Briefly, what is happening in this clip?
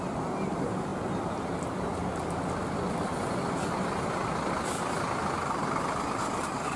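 Large diesel coach bus running as it drives past, a loud steady engine and road noise.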